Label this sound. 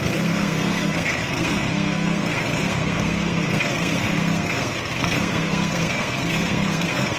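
hydraulic pump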